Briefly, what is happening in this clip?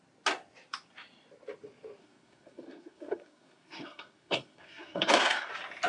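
Handling noises of wiring work at a power supply's screw terminals.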